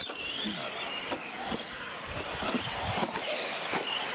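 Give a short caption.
Several radio-controlled trucks racing on a dirt track: a high motor whine rising and falling with throttle, broken by a few sharp knocks of trucks landing and hitting the ground.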